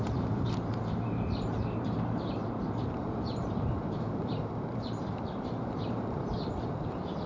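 Small birds chirping: short, high chirps several times a second over a steady low background hum.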